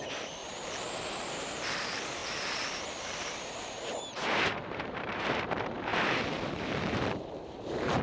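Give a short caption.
Wind rushing and buffeting over the microphone during a motorless paraglider flight, surging in gusts.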